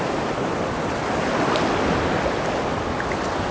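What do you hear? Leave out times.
Sea surf.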